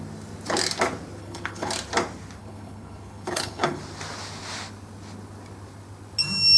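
Torque wrench at work on a motorcycle's front axle: scattered light metallic clicks and knocks, then a short high beep near the end.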